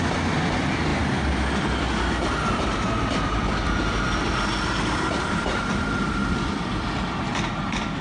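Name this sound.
diesel train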